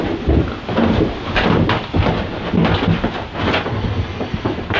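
A series of irregular soft knocks and clicks, about a dozen, with a sharper click near the end.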